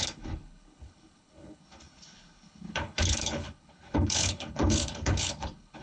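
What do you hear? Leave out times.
Hand ratchet clicking in runs of short strokes as self-tapping screws are driven tight into the metal parcel tray's bracket.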